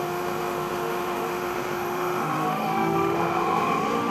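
FoodSaver vacuum sealer's pump running steadily as it sucks the air out of a bag. About two and a half seconds in, its pitch shifts and it gets a little louder as the bag pulls tight.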